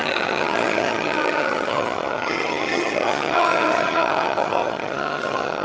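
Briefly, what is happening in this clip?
Men's voices shouting and talking in an echoing sports hall: coaches calling out instructions to grapplers mid-match, over background chatter.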